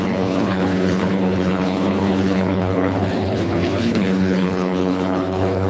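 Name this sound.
motorcycle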